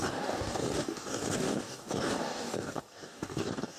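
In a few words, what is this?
footsteps in snow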